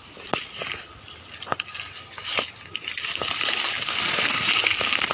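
Dry grass, twigs and fallen leaves crunching and crackling underfoot: a few single snaps at first, then denser crackling from about halfway through, over a steady high-pitched hiss.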